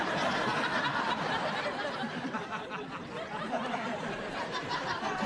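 Sitcom studio audience laughing, loudest at first and slowly dying down.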